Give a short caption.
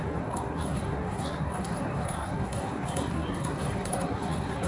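Steady outdoor background noise.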